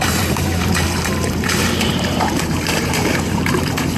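Water sloshing and splashing lightly as a hooked eagle ray flaps at the surface, with a few short clicks over a low steady hum.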